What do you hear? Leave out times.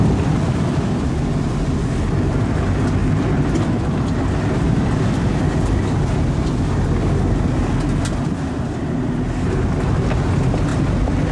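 Off-road 4x4's engine running steadily, heard from inside the cabin as it drives through deep muddy water, with muddy water washing over the windscreen and body.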